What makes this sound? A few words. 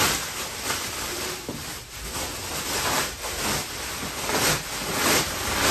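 plastic wrap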